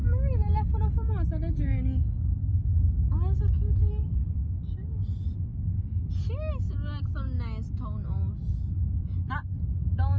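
Steady low rumble of a moving car heard from inside the cabin, with people talking over it.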